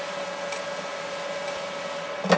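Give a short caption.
A steady electric machine hum.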